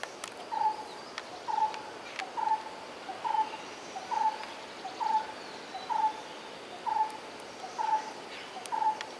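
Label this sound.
bird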